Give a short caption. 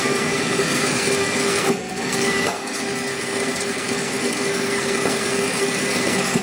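A cricket bowling machine's spinning wheels hum steadily.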